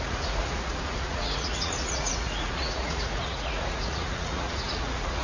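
Tropical forest ambience: a steady high-pitched insect drone, weakening about three and a half seconds in, with a few short bird chirps around one and a half seconds in, over a steady background hiss.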